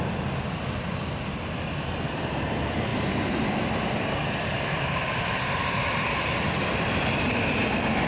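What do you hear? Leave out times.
An Airbus A320's twin CFM56 turbofan engines running at low thrust as it rolls into position.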